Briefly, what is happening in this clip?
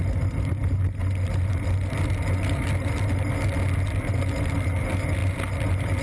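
Continuous loud low rumble of riding noise, wind and road vibration, picked up by a GoPro Hero 2 mounted on a bicycle's seat post while riding over wet pavement in the rain, with a few brief dips.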